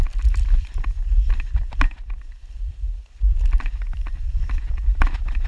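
Body sliding fast through deep snow while glissading: a continuous rushing and scraping hiss with wind buffeting the body-worn camera's microphone, and scattered knocks and crunches. The rush drops off briefly about two and a half seconds in, then picks up again and grows hissier near the end.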